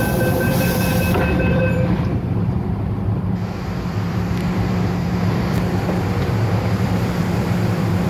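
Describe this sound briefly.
MTR M-Train metro car heard from inside.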